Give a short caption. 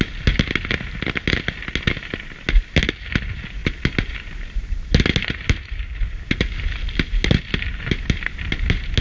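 Aerial fireworks display.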